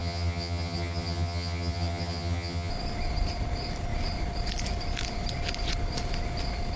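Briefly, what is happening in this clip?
Steady chorus of insects in tropical forest: a continuous fast-pulsing high trill over a fainter, lower pulsing buzz, with a thin steady tone beneath.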